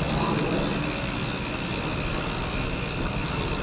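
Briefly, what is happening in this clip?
Mountain bike rolling along concrete paving, with wind rumbling on the microphone. A high, even buzz from the rear freewheel hub cuts in and out several times as the rider coasts and pedals, with a few light knocks over the slab joints.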